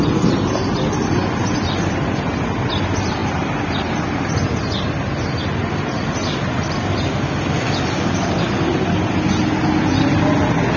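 Street ambience: a steady hum of road traffic, with a few faint bird chirps.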